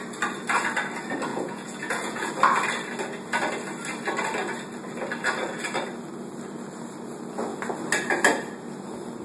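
A whisk stirring vinaigrette in a glass bowl, ticking and scraping against the glass in quick irregular strokes; the stirring stops about six seconds in, and a couple of sharper knocks follow near the end.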